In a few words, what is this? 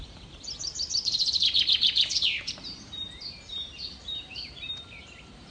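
bird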